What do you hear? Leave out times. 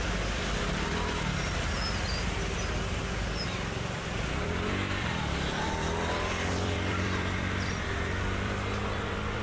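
Car engine running close by.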